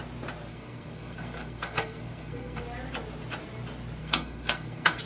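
Light metallic clicks and ticks of a screwdriver and small mounting screws against a steel drive cage as an SSD in adapter brackets is screwed into a 3.5-inch drive bay. A few sharper clicks come about two seconds in and again near the end, over a faint low hum.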